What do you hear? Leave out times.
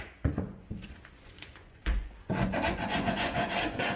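Sharp wood chisel scraping old paint off a hardwood door panel in quick repeated strokes.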